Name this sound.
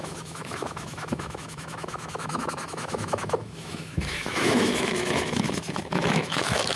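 marker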